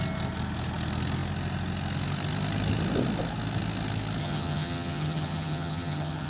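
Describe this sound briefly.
Diesel engines of a Mahindra Arjun tractor and a JCB 3DX backhoe loader running under load while the bogged-down tractor and its sand-loaded trailer are worked free of soft ground.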